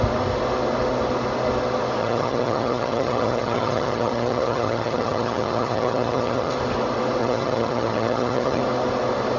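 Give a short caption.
Kitchen range hood exhaust fan running steadily: a constant hum with a steady mid-pitched tone.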